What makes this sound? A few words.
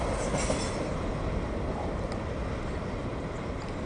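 freight train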